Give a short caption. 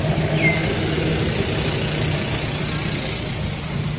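Steady low hum of an engine running in the background.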